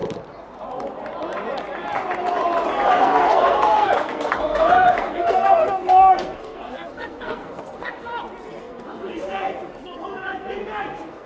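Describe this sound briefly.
Several men shouting over one another.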